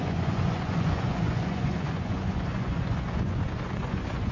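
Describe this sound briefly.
Steady rain falling on hard surfaces, with a low, steady hum underneath.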